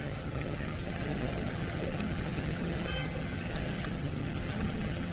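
Road traffic noise on a rainy city street: a steady rumble of car engines and tyres, with one short car horn toot about halfway through.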